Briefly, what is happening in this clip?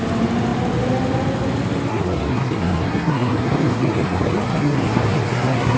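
MTR M-train electric multiple unit pulling out of an underground station, its traction motors whining with a slowly rising pitch over the steady rumble of the wheels on the track.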